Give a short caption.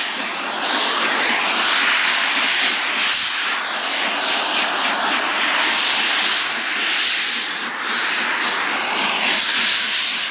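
LNER Peppercorn A1 three-cylinder Pacific 60163 Tornado working hard under load, a loud continuous rush of steam and exhaust.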